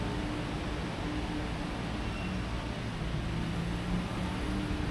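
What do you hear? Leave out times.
Heavy typhoon rain and wind, a loud, steady rushing noise with a low hum underneath.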